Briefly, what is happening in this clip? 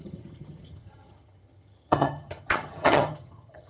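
Boiled spaghetti and its cooking water poured from a pot into a stainless steel colander in a sink, with a couple of metal knocks.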